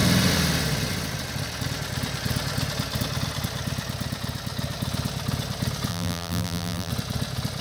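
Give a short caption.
2020 Harley-Davidson Sportster 1200 Custom's air-cooled Evolution V-twin idling through its stock exhaust, with four short revs that rise and fall.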